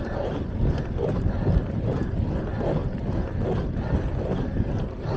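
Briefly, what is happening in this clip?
Wind buffeting the microphone of a handlebar-mounted camera on a road bike, over the rumble of the tyres rolling on asphalt.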